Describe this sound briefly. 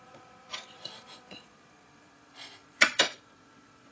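A few small clicks.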